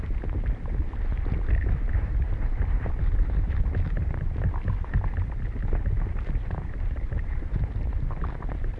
Vyžuonos, Lithuania, flooded river underwater
it is interesting to visit the same sound places in different seasons. underwater of flooded river in springtime
12 March 2019